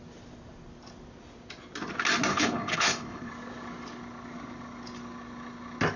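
BSR Quanta 720 automatic turntable: a quick cluster of mechanical clicks and clunks about two to three seconds in as the tonearm sets down on the record. Then a faint steady hum from the playback, with one sharp pop near the end.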